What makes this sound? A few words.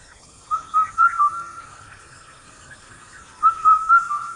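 whistle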